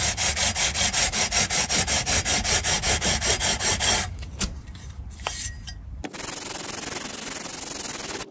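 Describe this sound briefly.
An abrasive fret-levelling beam rubbed in rapid, even back-and-forth strokes across the metal frets of a Squier Stratocaster neck, grinding the fret tops level. The 18th fret is only just being reached, so more passes are needed.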